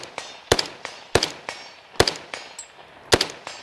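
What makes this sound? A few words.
rifle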